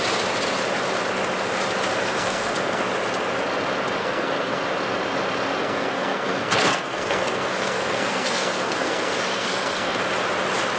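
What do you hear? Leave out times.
Skid steer engine running steadily, driving the MegaMixer's hydraulic steel auger as it churns dry concrete mix in the bucket: a constant loud noise.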